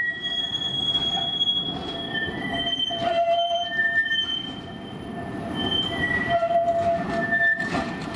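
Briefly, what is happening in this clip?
Škoda 15T tram's steel wheels squealing as it rounds the tight curve of a tram turning triangle: several high squeal tones that come and go and shift in pitch, over a low rumble of wheels on rail.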